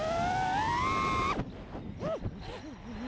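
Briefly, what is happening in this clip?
FPV freestyle quadcopter's motors whining, the pitch rising and falling with the throttle.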